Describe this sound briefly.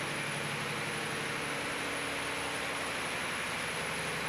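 Fishing boat's inboard engine running steadily, heard up close inside the engine room, with a constant low drone.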